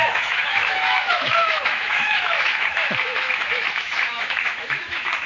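Audience applauding, with many voices laughing and calling out over the clapping, dying down near the end.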